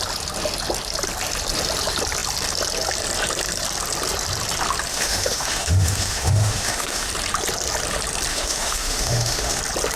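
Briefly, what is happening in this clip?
Hands mixing a watery cattle feed mash of corn, concentrate and soybean in a plastic tub, with a steady trickling, sloshing water sound and small wet squelches.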